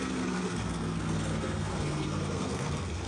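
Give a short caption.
Monster truck engines revving hard, their pitch rising and falling as the trucks throttle up and back off.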